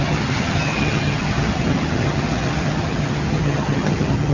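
Ocean surf breaking over a rock breakwater: a steady, unbroken rush of waves.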